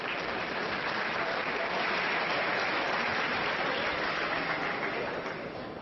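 Audience applauding, swelling up just after the start and dying away near the end.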